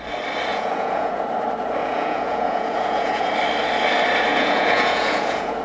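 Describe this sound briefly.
Spindle gouge cutting a spinning wooden blank on a lathe: a continuous hiss of shavings peeling off over the lathe's steady hum.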